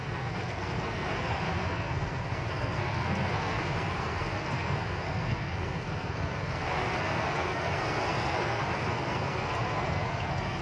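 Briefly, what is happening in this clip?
Heavy rain falling on a moving car, heard from inside the cabin.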